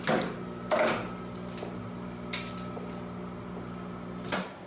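Microwave oven humming steadily as it runs, with two sharp knocks in the first second and a lighter one about halfway. Near the end the door release clicks as the door is opened and the hum cuts off suddenly.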